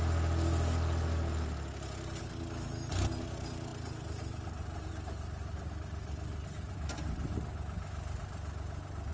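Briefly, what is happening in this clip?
Fiat 54C tractor engine running hard.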